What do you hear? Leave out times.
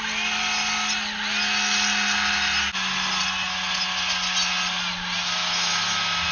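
Stihl battery-powered chainsaw making light, angled detailing cuts into a wooden log.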